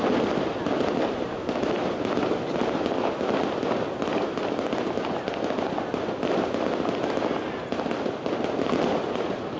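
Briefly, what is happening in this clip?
Aerial fireworks display going off without pause: dense, rapid crackling and popping of shell bursts.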